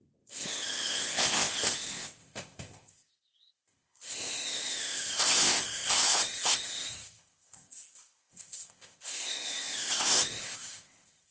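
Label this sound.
power drill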